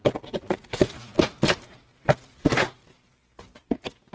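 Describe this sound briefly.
Clear plastic shrink-wrap crackling as it is pulled off a cardboard model kit box. The crackles come as a rapid run of short, sharp bursts.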